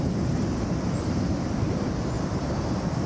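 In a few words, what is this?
wind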